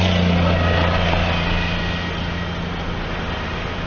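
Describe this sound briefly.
Vintage farm tractor engines running as a line of tractors drives past one after another, a low, steady engine note that swells and fades as each tractor comes by.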